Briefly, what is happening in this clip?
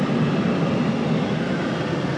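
Cummins 24-valve inline-six turbo diesel of a 1999 Dodge Ram 2500 running under way, heard from inside the cab with steady road noise.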